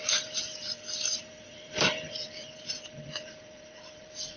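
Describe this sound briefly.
Desk handling noises.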